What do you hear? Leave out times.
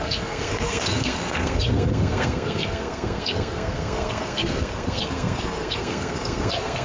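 Bees buzzing in flight.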